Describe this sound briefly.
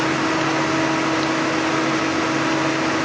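Doosan DX225LC excavator's diesel engine and hydraulics running under load with a steady whine while driving an SW1100 hydraulic wedge splitter into a drilled hole to crack the rock.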